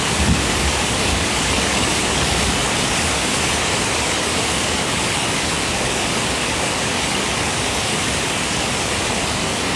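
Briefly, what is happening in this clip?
Heavy tropical rain falling steadily, a constant even hiss.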